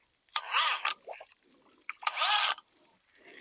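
Martin Mohawk antique automatic fly reel's spring retrieve whirring as it winds in line on a hooked fish: two short bursts, each starting with a click, about half a second in and near the end, the second growing louder and stopping abruptly.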